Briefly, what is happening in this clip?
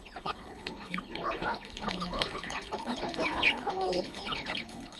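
A flock of chickens clucking and calling over one another as they forage, with many short overlapping calls.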